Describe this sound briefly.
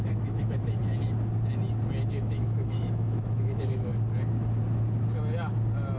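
Steady low drone of a car's engine and road noise heard inside the cabin while cruising at constant speed, with a man's voice talking on and off over it.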